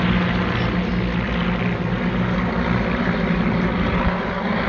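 A formation of single-engine propeller warbirds passing overhead, their piston engines droning steadily together.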